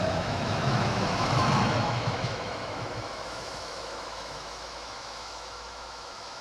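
An Oslo SL79 articulated tram passing close by over the level crossing. Its running noise is loudest in the first two or three seconds, then fades steadily as it moves away.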